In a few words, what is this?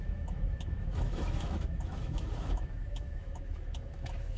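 car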